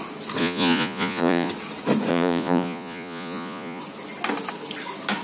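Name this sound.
circuit board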